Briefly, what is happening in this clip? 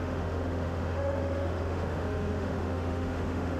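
Engines of road-paving machinery running steadily.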